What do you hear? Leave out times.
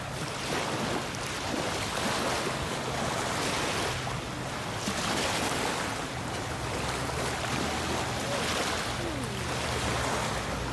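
Small waves lapping and washing up onto a sandy beach.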